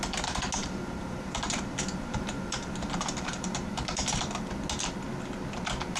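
Computer keyboard keystrokes, typing in short irregular bursts of clicks with brief pauses between them.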